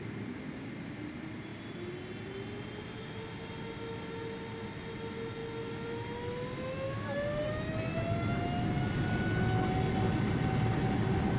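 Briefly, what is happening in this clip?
Boeing 777-300ER's General Electric GE90-115B turbofan spooling up, heard from inside the cabin.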